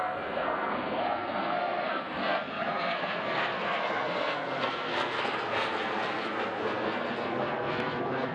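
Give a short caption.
Military jet flying overhead.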